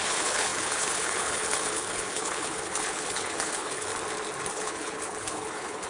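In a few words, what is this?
frying batter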